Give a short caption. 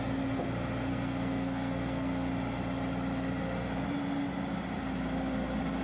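Volvo EC210 crawler excavator's diesel engine running steadily under working load, with hydraulic hum, while it digs.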